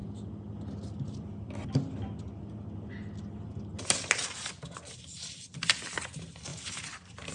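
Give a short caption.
A low steady hum with a few light taps for most of the time.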